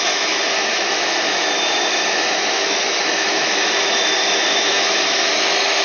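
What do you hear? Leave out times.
Small handheld vacuum with a brush nozzle running steadily as it sucks leftover coffee grounds out of an espresso grinder's burr chamber.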